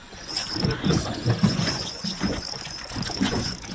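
Spinning reel being cranked as a hooked fish is reeled in on a hard-bent rod. The reel's gears give a steady high whir that starts about half a second in, over low rumbling noise.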